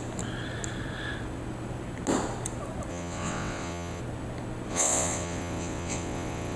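Three sharp metallic clicks a couple of seconds apart from a small screwdriver tip working against the steel M1 carbine bolt, as it is pressed down on the extractor plunger to free the extractor.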